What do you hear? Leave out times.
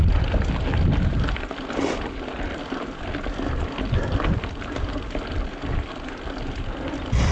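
Mountain bike ridden over rough trail, its frame and tyres rattling steadily.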